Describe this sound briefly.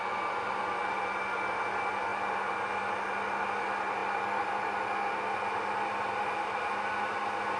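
Mallory Magnific 800 W blender running steadily, its motor blending oil, eggs and chopped carrot into a liquid carrot-cake batter in its glass jar.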